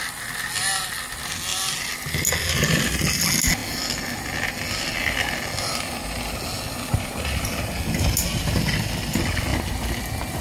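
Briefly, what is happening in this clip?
Battery-powered Brio toy trains running on wooden track.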